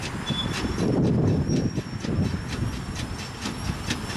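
Narrow-gauge train hauled by a W. G. Bagnell 0-4-0 saddle tank steam locomotive running past, its wheels clicking sharply several times a second over the rails, with a rumble underneath and a thin high squeal wavering through.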